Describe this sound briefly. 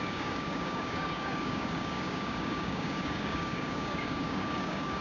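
Loud, steady turbine noise from a Boeing 747-8F standing on the ground: a constant rumble with a thin, unchanging whine on top.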